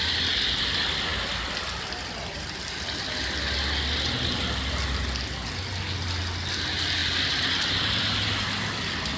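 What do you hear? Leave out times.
A slow line of vehicles passing one after another on a rain-wet street: engines humming low and tyres hissing on the wet road.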